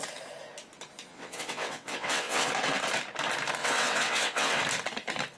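Packaging being handled and unwrapped, crinkling and rustling with many small clicks, dying down near the end.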